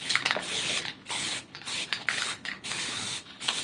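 Aerosol can of matte lacquer spraying in a series of short hissing bursts, about seven in four seconds.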